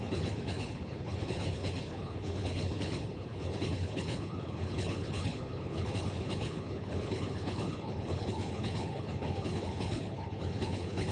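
Model freight train rolling past: the flatcar and container-wagon wheels rumble on the track with a steady run of evenly spaced clacks as they cross the rail joints.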